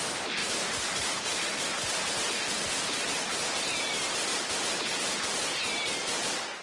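Rapid, continuous handgun fire: a dense barrage of shots that starts suddenly and holds steady for about six seconds before dying away. Two short whistling glides sound partway through.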